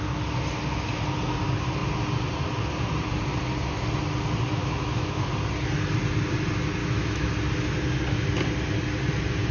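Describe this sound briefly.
Steady mechanical fan hum with a low drone and one constant pitched tone.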